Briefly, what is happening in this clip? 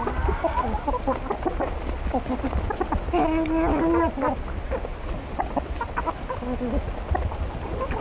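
Chickens clucking in a scatter of short calls.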